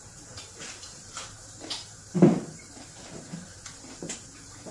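Small clicks and smacks of people eating with their hands at a table, with one louder thump about two and a half seconds in.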